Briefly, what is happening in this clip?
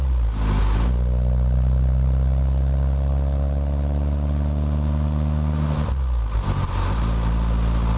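Fiat 500 Abarth's turbocharged 1.4-litre four-cylinder running at low revs, around 2,000 rpm, through a catless downpipe and Ragazzon cat-back exhaust with twin mufflers, heard from inside the cabin while driving.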